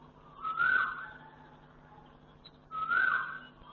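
Cat meowing over and over, one drawn-out meow about every two seconds: two meows, about a second in and about three seconds in, each rising and then falling away.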